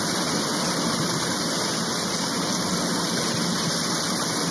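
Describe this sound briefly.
Steady, unbroken rain noise, an even wash of sound with no separate drops or other events standing out.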